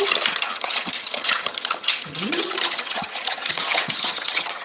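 Crinkling and rustling of a Christmas present's wrapping being handled and pulled at, with a short rising whine about two and a half seconds in. The crinkling stops abruptly at the end.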